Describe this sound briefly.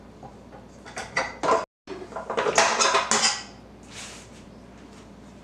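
Kitchen handling sounds: dishes and utensils clinking and knocking on the counter.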